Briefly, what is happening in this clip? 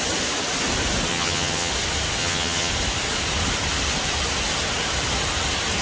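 McArthur-Burney Falls pouring into its plunge pool: a loud, steady rush of falling water.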